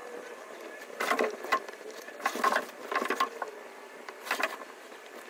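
Paintbrush dabbing on canvas and palette: a string of short taps and scuffs, in small groups about one, two and a half and four and a half seconds in.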